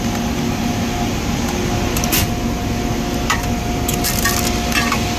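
Steady low machinery hum with a faint constant tone running under it, and a few sharp clicks and knocks as rolls of tape and other items are handled in a metal tool chest drawer, one about two and a half seconds in and several near the end.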